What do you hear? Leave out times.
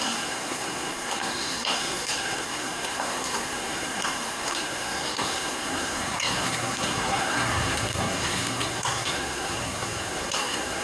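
Spoons clinking and scraping against ceramic plates while eating.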